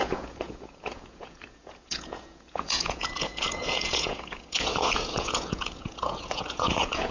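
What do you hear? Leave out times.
Close-up eating sounds of red-braised chicken heads.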